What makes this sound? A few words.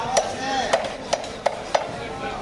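knife chopping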